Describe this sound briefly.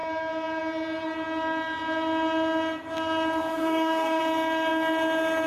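An Indian Railways train horn sounds one long, steady blast.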